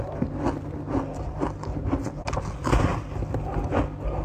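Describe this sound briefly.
A person biting and chewing soft white snowflake ice close to the microphone, with many quick crunches.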